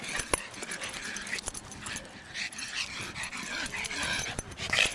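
A corgi puppy and a pug playing rough together, vocalizing in a string of short, high cries.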